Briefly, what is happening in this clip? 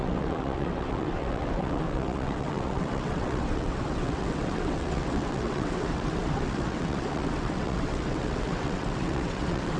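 Mountain creek rushing and cascading over rocks in a canyon, a steady wash of whitewater.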